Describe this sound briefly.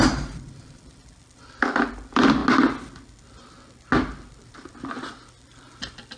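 Hammer blows on a wooden block.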